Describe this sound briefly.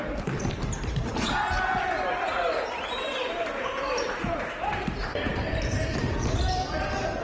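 Live basketball game sound in an echoing gym: a ball bouncing on the hardwood amid players and spectators calling out.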